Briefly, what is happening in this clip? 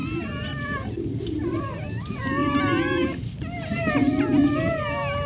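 A litter of newborn bully-breed puppies squealing and whining as they nurse, several high, wavering cries overlapping almost without a break.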